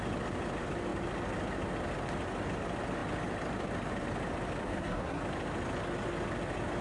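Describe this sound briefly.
Truck engine running steadily at an even pitch, under a raised truck-mounted aerial work platform.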